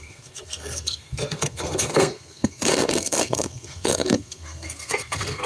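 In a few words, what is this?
freezer frost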